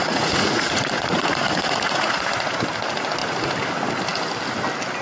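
Water splashing and rushing from a racing sailboat's bow wave and wake as it sails past close by, with wind buffeting the microphone; the crackle is busiest in the first three seconds and eases off towards the end.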